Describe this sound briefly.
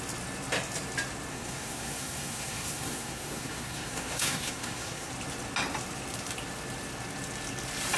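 Snap peas frying in olive oil in a steel pan.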